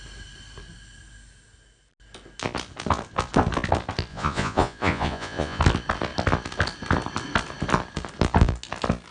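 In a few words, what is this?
voices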